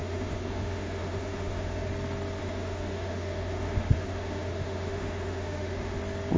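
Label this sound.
mains hum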